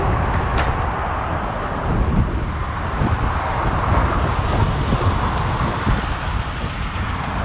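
Steady wind and road noise while riding a bicycle, with a gusty low rumble of wind on the microphone. A faint click about half a second in.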